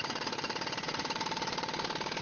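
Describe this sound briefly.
Pneumatic jackhammer breaking up a concrete sidewalk slab.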